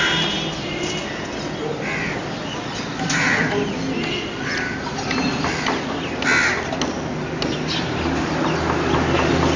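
Crows cawing: about six short calls scattered through, over a steady low hum.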